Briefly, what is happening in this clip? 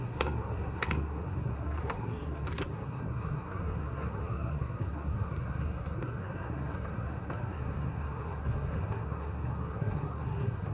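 Steady low rumble of background traffic.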